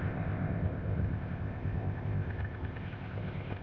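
Outboard motor of a small boat running steadily under way, with water rushing along the hull; the engine note fades out near the end.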